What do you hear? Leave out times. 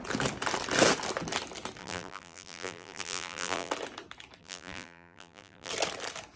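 Tokidoki blind-box packaging being opened by hand: the wrapper crinkles and tears in irregular bursts of rustling, with a couple of brief pauses.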